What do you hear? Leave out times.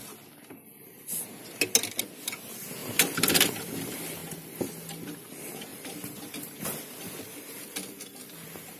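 Rustling and scattered irregular knocks and clicks as someone shifts about among clothes and bags in a cramped wardrobe, with the phone rubbing and bumping against them.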